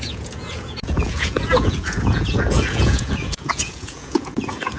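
Chickens clucking and calling. From about a second in to about three and a half seconds, a louder low rumbling noise sits under the calls.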